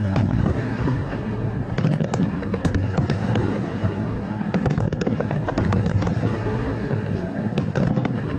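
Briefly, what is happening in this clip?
Fireworks display: shells bursting without pause, many sharp crackles close together over continuous low booming.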